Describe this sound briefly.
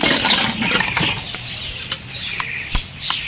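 Water splashing and sloshing in shallow water, with birds chirping throughout.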